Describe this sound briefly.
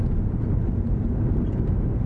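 Steady engine and road noise of a moving car, a constant low rumble.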